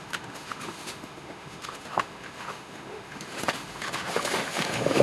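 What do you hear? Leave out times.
Weimaraners wading and splashing through shallow water.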